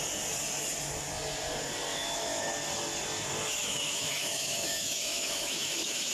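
Steady hiss of a high-pressure water spray from a thin hose hitting wet concrete. It grows louder and fuller about three and a half seconds in.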